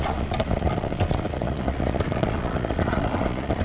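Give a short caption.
Milk thickening into rabdi boiling in a steel pot.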